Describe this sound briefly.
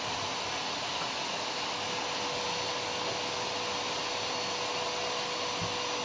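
Wet-and-dry drum vacuum cleaner running steadily on a carpet, a constant rush of suction with a steady whine from its motor.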